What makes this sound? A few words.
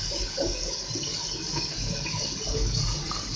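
frying oil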